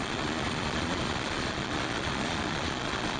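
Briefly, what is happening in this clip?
A waterfall in flood.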